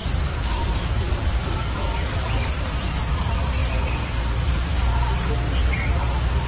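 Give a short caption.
Steady high-pitched insect chorus, like crickets, with scattered faint bird calls.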